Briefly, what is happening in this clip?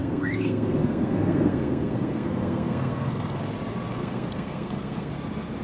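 City street traffic noise.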